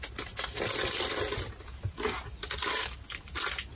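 Clear plastic sleeve crinkling and tearing as it is pulled open by hand, in faint, short irregular bursts, the strongest about a second in and again near three seconds.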